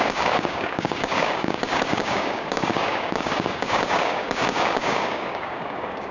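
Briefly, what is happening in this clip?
Weco Midnight Madness 167-shot compound firework battery firing: a dense, rapid run of shots and bursts.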